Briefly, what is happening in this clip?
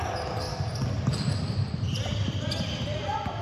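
A basketball game in a large gym: a ball bouncing on the hardwood court and sneakers moving, under the continuous voices of players and spectators.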